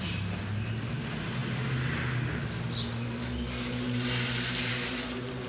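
A steady low mechanical hum of a running motor or engine nearby.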